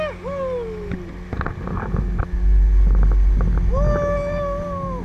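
Small motorboat's engine droning under two long, high whoops of excitement, one at the start and one near the end. In between come a few sharp knocks and a heavy low wind rumble on the microphone.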